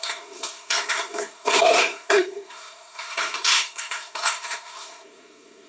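Empty plastic drink bottles and their screw caps knocking and clicking as they are handled and set down on a table, a string of light clatters with two louder knocks.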